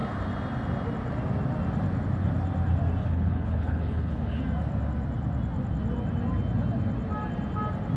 Ismailia, Qasr an Nile, Al-Qahira, Ägypten - Tahrir Square Traffic
recorded in the evening hours (circa 9.15pm). Zoom H4N with internal microphones. Traffic at the Square.
Qasr an Nile, Cairo, Egypt, 8 May 2012, 18:36